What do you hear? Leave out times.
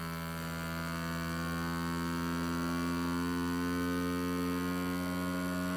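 Ninja FreshVac battery-powered vacuum pump running on a sealed single-serve blender cup, its small electric motor humming steadily as it pumps the air out of the cup.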